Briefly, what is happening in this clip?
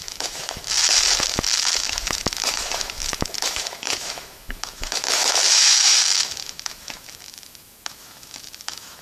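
Fireworks display.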